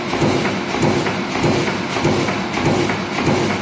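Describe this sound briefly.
160-ton CNC hydraulic punching press perforating thin metal sheet.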